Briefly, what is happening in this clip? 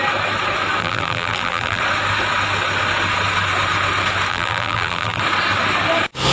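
Off-road 4x4's engine idling steadily.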